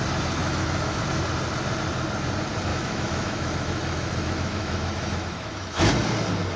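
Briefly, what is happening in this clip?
Engine of a large custom trike running steadily.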